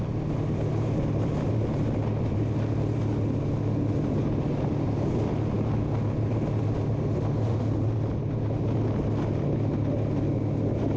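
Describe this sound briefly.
Honda VFR800 motorcycle's V4 engine running steadily at cruising speed, its note shifting slightly now and then, with wind rushing over the microphone.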